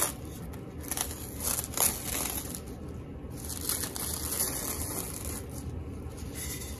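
Plastic cling wrap being peeled off a tumbler by gloved hands, crinkling and crackling in irregular bursts as it pulls away from the alcohol-ink coat, which is dry enough to peel.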